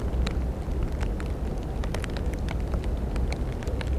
Lithuania, Utena, rain under the leaves
microphones placed under the fallen leaves of maple tree...and rain begins